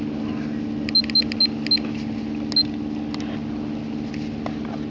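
Electric trolling motor running with a steady low hum. Five short high beeps cut in, four in quick succession about a second in and one more near three seconds.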